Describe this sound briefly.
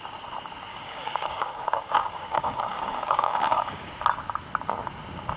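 Wind rushing over an action camera's microphone during a paraglider flight.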